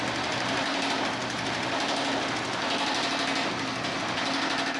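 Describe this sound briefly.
Homemade differential-driven power hammer pounding rapidly on a sheet-steel panel as it is shrunk between the dies.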